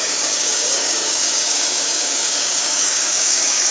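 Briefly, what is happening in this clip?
Tormach 1300PL CNC plasma table's torch cutting steel plate: the plasma arc and its air jet make a steady hiss. The hiss shifts abruptly in level a few times.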